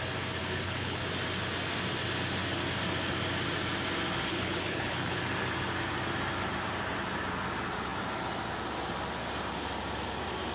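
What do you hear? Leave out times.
JR Hokkaido KiHa 183 series diesel railcars idling with a steady low hum.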